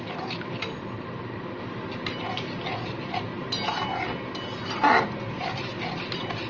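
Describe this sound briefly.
A metal spatula stirring and scraping a thick masala paste of yogurt and spices around a metal kadai in a steady rhythm of scrapes.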